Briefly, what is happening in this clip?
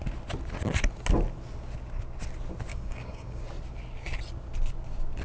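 Pokémon trading cards being handled and flipped through after a foil booster pack is opened.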